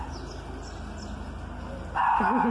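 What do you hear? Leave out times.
A dog barking in short bursts.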